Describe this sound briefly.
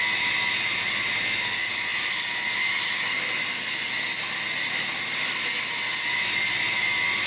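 Electric grinder running steadily with a high whine while a steel knife blade forged from a Heller file is ground against it.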